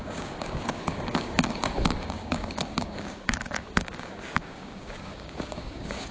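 A rapid, irregular series of sharp clicks and knocks, several a second, over a steady hiss.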